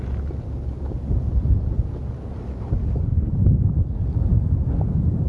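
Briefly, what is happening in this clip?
Wind buffeting a microphone.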